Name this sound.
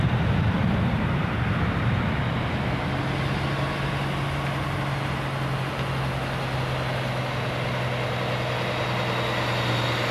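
jet airliner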